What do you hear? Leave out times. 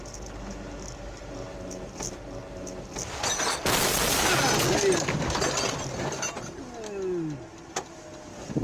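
Dashcam recordings of road crashes.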